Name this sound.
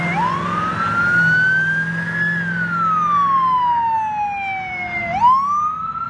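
siren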